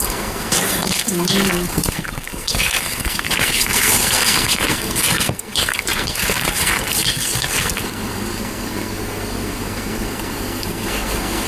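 Hands mixing raw beef liver and sheep's tail-fat pieces in a stainless steel bowl, making wet squelching and slapping sounds with irregular clicks against the metal. This stops about eight or eight seconds in, and it is quieter after that.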